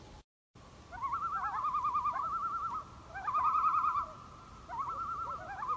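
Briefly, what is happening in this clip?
Common loon tremolo calls.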